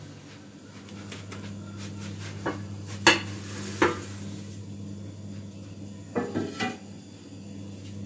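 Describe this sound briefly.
Kitchenware knocking and clinking as a cooked crepe is turned out of a large flat crepe pan onto a plate and the plastic batter bowl is picked up: several short clusters of sharp knocks. A steady low hum runs underneath.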